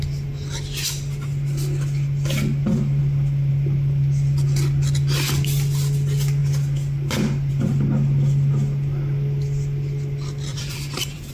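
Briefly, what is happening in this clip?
Magic.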